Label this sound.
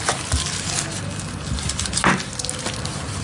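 plastic wrap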